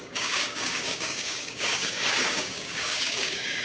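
Knife scraping across bread as a sandwich is spread, an uneven rubbing and scraping that swells and fades, with a few small clicks.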